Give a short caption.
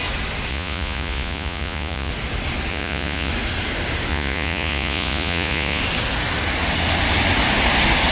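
Street traffic passing on a wet road.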